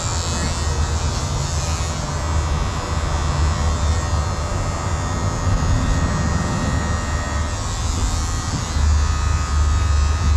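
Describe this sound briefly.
Electric hair clippers buzzing steadily as they cut a man's hair.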